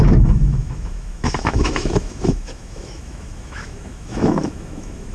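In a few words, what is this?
fishing tackle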